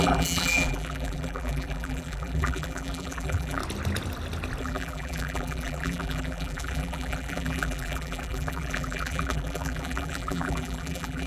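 A sudden crash of glass-fronted picture frames hitting the floor and breaking, with a brief high ringing of glass, about a third of half a second in. Afterwards a faint, steady trickle of water runs underneath.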